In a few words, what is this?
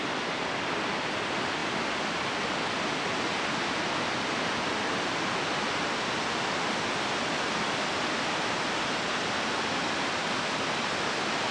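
waterfall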